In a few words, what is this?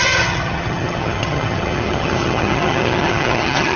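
auto-rickshaw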